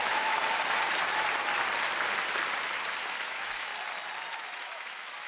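Audience applauding steadily after a trumpet performance ends, the clapping gradually fading away over the last few seconds.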